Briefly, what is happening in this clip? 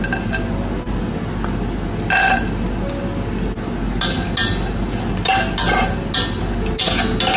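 Long metal spoon stirring raisins in oil inside a stainless steel pressure cooker, clinking and scraping against the pot. A couple of ringing clinks come early.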